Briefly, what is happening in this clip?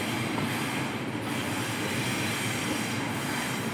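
Sydney Trains double-deck electric train running past, with steel wheels clacking over rail joints and a thin wheel squeal over the rumble.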